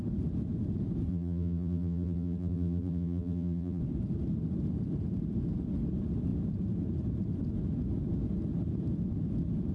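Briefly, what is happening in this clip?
Boeing 737-900's CFM56 jet engines and rolling landing gear heard from inside the cabin as the airliner moves along the ground: a loud, steady low rumble.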